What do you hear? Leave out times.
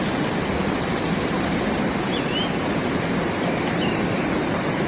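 Steady rushing of a fast mountain stream tumbling over rocks.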